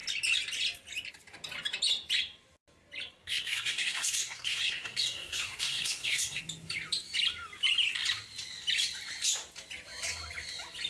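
Budgerigars chattering and squawking in many quick, short, high calls, with a brief lull about two seconds in.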